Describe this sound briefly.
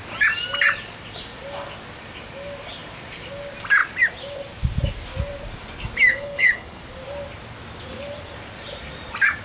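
Birds chirping and peeping in short scattered calls, some in quick high trills.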